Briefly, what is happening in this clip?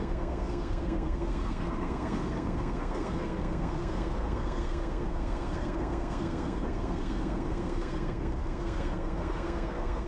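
Covered hopper cars of a freight grain train rolling past at speed: loud, steady rumble of steel wheels on rail with a regular clickety-clack and a steady hum underneath.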